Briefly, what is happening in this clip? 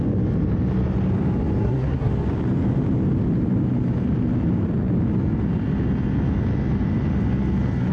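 Ducati Panigale 1299S's L-twin engine through a full Akrapovic titanium exhaust, riding at speed: the engine note climbs and drops again and again as the bike accelerates and shifts through the gears, over a steady rush of wind.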